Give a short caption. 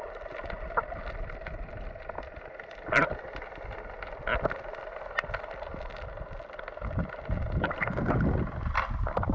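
Muffled underwater noise of a snorkeler searching the seabed: water moving and gurgling around the submerged camera.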